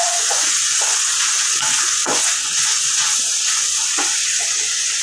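Chopped onions frying in oil in a black wok with a steady sizzle, stirred with a wooden spatula that scrapes and taps on the pan every second or so.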